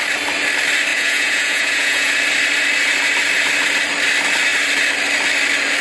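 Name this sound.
hand mixer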